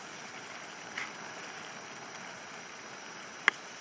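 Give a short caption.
Marinated kebab meat sizzling in a pan as a steady hiss.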